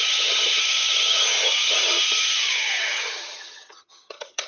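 Column drill (bench drill press) running with a faint steady whine, then switched off: about two and a half seconds in the whine falls in pitch as the spindle winds down and fades out. A few faint clicks follow near the end.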